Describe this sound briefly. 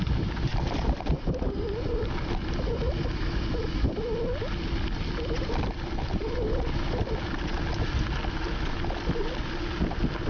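Steady rush of wind on the microphone and tyre noise while a mountain bike is ridden along a gravel forest road, with a faint steady hum underneath.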